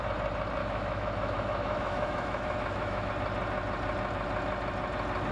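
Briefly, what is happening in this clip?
Truck's 8.2-litre Detroit Diesel engine running steadily, with a constant high tone over the engine note.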